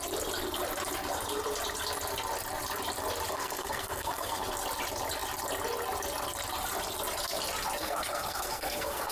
Capuchos Convent, inner fountain, room resonance, wtaer
28 August 2010, 14:40